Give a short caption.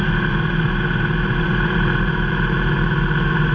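Motorcycle engine running at a steady cruise, its pitch drifting gently up and down, heard from the saddle over a steady rush of road noise.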